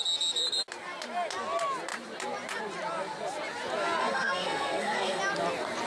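A referee's whistle blows a steady, high tone and is cut off sharply about a second in. After that come many overlapping shouts and chatter from voices around a youth football field, with a few sharp clicks.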